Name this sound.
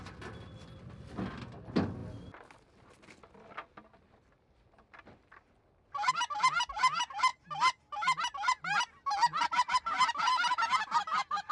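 geese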